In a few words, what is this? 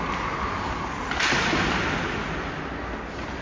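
impact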